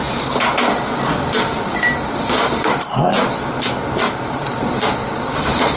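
Close-up chewing of mackerel sushi: irregular wet mouth clicks and smacks, roughly one or two a second, over a steady low hum.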